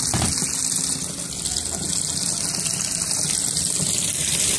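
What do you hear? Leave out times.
Water running steadily from a tap into the tub of a Dako tanquinho loaded with clothes, filling it for the wash.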